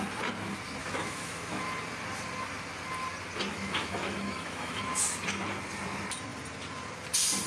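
Diesel engines of an XCMG XE150WD wheeled excavator and a loaded dump truck running steadily while the excavator loads demolition rubble, with scattered knocks and clanks of debris. A short hiss comes about four and a half seconds in and a louder one near the end.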